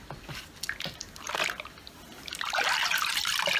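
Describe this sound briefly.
Soapy makeup brush bristles scrubbed rapidly back and forth over a textured silicone brush-cleaning pad, in a fast, even rhythm of wet swishing strokes.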